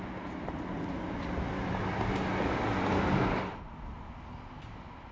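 A motor vehicle on the street, its engine hum and noise growing louder, then cut off suddenly about three and a half seconds in, leaving quieter street background.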